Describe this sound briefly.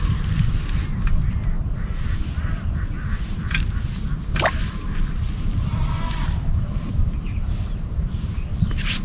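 Steady chorus of insects trilling high and even, with a few brief clicks and a low steady noise underneath.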